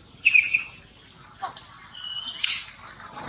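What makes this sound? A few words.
bird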